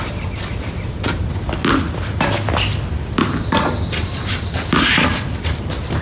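Tennis rally on a hard court: a string of faint knocks as the ball is struck by rackets and bounces on the court, roughly one every half-second to second, the loudest about one and a half seconds in.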